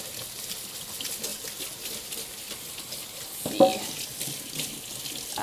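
Kitchen tap running into the sink, a steady hiss of water with faint splashing as a pan is washed by hand.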